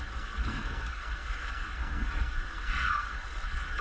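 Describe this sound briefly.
Steady rush of whitewater river, with wind rumbling on a GoPro's microphone.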